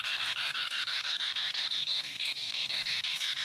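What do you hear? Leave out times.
Spirit box sweeping through radio frequencies.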